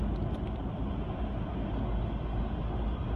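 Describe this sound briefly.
Steady road and engine noise inside a moving car's cabin, a low even rumble with no sudden events.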